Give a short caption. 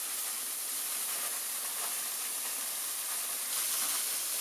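Waterfall rushing steadily: an even, bright hiss of falling water.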